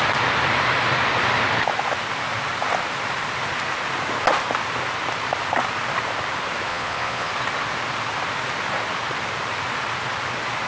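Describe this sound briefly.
Steady outdoor hiss.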